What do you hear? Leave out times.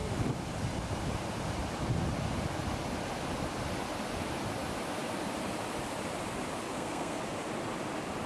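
A waterfall and the rocky creek below it rushing: a steady, even noise of falling and tumbling water.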